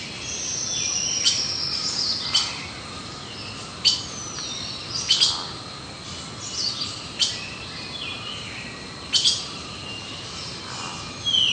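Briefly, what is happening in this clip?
Forest birds calling.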